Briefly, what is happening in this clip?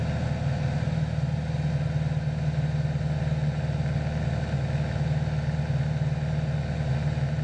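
Cessna 182's piston engine and propeller droning steadily in flight, heard inside the cabin.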